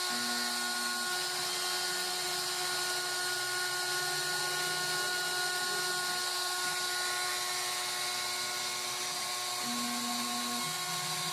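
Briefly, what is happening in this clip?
Proxxon rotary tool running as the spindle of a hobby 3-axis CNC router, a steady high-pitched whine as its bit cuts into a wooden sheet.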